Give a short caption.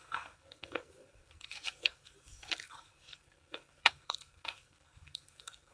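Close-up biting, crunching and chewing of slate pencils dipped in paste: irregular sharp crunches between softer chewing.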